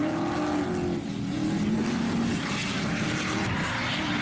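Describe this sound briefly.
Drift cars sliding through a corner: engines revving up and down hard while the tyres squeal and skid on the pavement.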